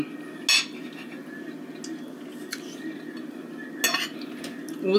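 Metal forks clinking against dinner plates while eating: a sharp clink about a second in and another near four seconds, over a steady low hum.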